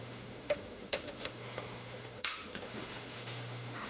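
Several sharp small clicks and taps of hand tools on a repair bench, the loudest about halfway through, over a steady low electrical hum.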